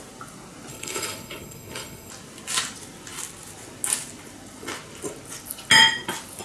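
Soft mouth sounds of biting into and chewing a fresh spring roll of lettuce and herbs. About six seconds in, a sharp ringing clink as the small glass sauce bowl is set down on a plate.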